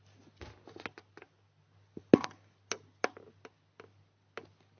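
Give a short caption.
Irregular light taps and clicks of hands working a ball of plasticine against a desk.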